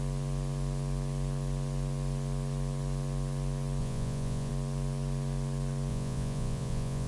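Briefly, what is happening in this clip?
Steady electrical mains hum with a stack of even overtones in the commentary sound feed, unchanging throughout.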